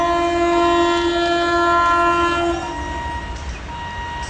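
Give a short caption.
Horn of a WAG-7 electric locomotive hauling an express train.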